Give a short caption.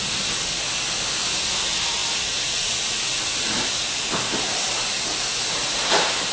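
Steady hiss of high-voltage corona discharge from a homemade ionocraft lifter fed by a computer monitor's high-voltage supply.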